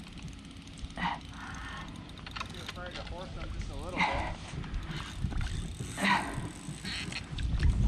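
A hooked bass struggling at the surface among lily pads: faint splashing under a steady low rumble, with a few short breathy vocal sounds.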